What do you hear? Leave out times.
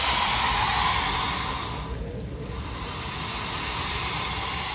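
Blowhole in coastal lava rock hissing as air and sea spray rush out of it, over the wash of surf.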